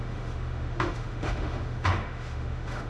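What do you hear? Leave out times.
Scattered knocks and clunks as a metal can of acetone is fetched and handled on a steel workbench.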